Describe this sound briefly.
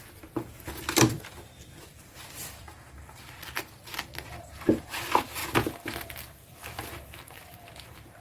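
Rabbits eating leafy vine stems: irregular crunches, rustles and tearing of the leaves.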